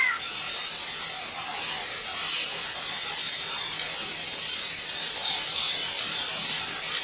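Insects, crickets or cicadas, buzzing high-pitched in four repeated spells of about a second each.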